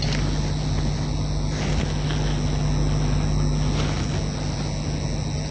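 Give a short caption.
Steady running noise inside a moving passenger vehicle.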